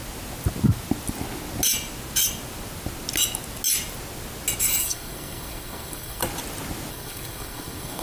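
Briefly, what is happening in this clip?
Close-miked eating sounds: wet mouth clicks, smacks and crackles of chewing, coming in irregular clusters with quiet gaps between, plus a couple of soft low knocks.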